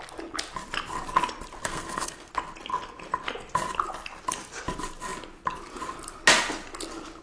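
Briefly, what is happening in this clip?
Close-miked eating: sharp crackling clicks and crunches of teeth biting through frozen chocolate-coated ice cream bars and small round biscuits, with wet chewing in between.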